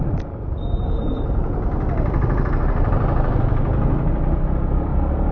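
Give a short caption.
Yamaha MT-15's single-cylinder engine running steadily at low riding speed, heard from the rider's seat over road noise.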